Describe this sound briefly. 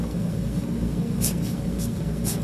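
Felt-tip marker writing on paper.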